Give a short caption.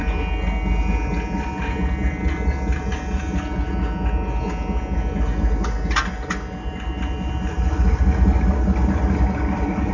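PHA-20 diesel-electric locomotive running, heard from inside its cab: a deep, throbbing engine rumble under the noise of the moving train, with a few sharp knocks.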